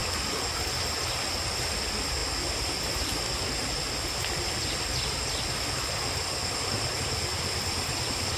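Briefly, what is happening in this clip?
Steady insect chorus, a continuous high buzzing at two pitches. A few short clicks or taps cut in.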